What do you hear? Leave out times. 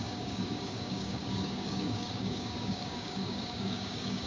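Single screw snack-food extruder and its die-face rotary cutter running: a steady mechanical din with a high, even whine over a low hum.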